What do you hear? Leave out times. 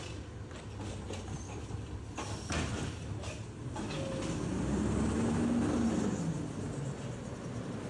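Heil Rapid Rail automated side-loader garbage truck running.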